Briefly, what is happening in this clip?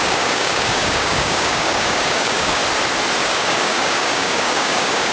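Steady rush of the Sarca, a fast alpine river: an even, unbroken roar of water.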